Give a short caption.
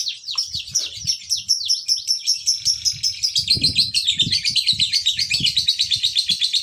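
Male Fischer's lovebird giving a long ngekek: a continuous rapid high-pitched chattering trill of fast repeated notes.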